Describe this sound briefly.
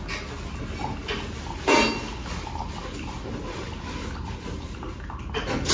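Scattered sharp knocks and light clatters of objects being handled, spread irregularly over a steady low room hum.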